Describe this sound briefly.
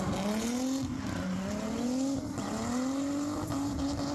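A drifting car's engine revving up and down over and over as the throttle is worked, with its tyres squealing and skidding across the pavement.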